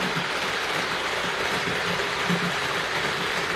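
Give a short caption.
HO-scale model train running on the layout's track out of sight.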